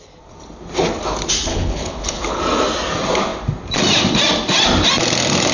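DeWalt cordless drill driver driving a screw through a metal electrical back box into breeze block. The motor starts up about half a second in and runs louder over the last couple of seconds as the screw goes in.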